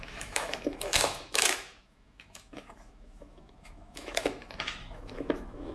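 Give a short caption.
A clear plastic clamshell food container being handled and its lid pried off: a run of sharp, irregular plastic clicks and crackles with short pauses.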